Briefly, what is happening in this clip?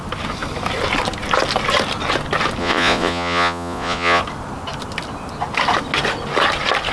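A plastic fork stirring and scraping thick zucchini pancake batter in a plastic bowl, with many quick clicks and taps against the bowl.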